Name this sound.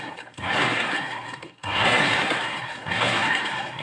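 sewing machine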